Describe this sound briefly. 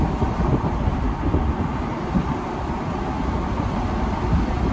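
Steady road and wind noise of a car driving along, heard from inside the car, with a low rumble and rushing wind.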